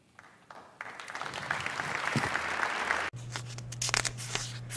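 Audience applauding. The clapping starts about half a second in and swells, then cuts off suddenly about two-thirds of the way through, leaving a low steady hum and a few scattered claps.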